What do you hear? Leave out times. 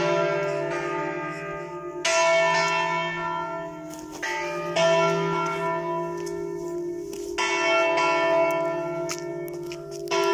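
Three bells of a five-bell church peal swung full circle (rung 'a distesa'), clanging over a continuous ringing hum.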